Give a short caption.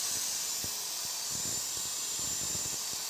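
Hitachi PDA-100D angle grinder running with no load.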